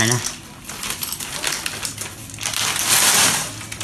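A plastic cereal bag crinkling as it is handled, in several irregular bursts, the loudest about three seconds in.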